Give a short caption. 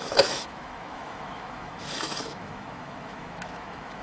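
A brass 400-day clock movement handled and turned over in the hands: a few irregular sharp metallic clicks and knocks.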